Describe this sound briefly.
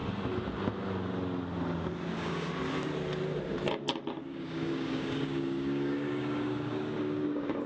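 BMW M5 F10 and M4 F82 on Akrapovic exhausts driving past and pulling away.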